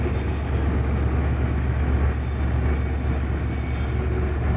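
ALCO diesel switcher locomotive running as it hauls a string of autorack freight cars past, a steady low engine drone with the rolling noise of the train.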